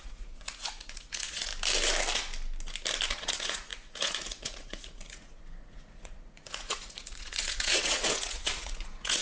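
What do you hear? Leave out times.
Foil wrappers of Panini Prizm football card packs being torn open and crinkled by hand.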